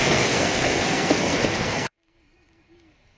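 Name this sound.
stream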